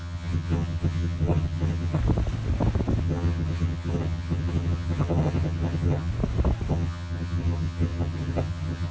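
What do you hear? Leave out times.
Motorboat engine running with a steady low hum while towing, with gusty wind buffeting the microphone aboard the moving boat.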